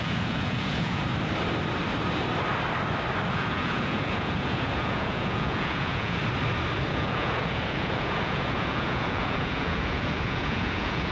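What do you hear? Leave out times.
Airbus A330-200's twin Rolls-Royce Trent 772B-60 turbofans spooling up to take-off thrust.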